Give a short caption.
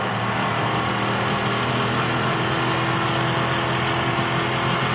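Turbocharged diesel engine of a pro stock pulling tractor held at high, steady revs.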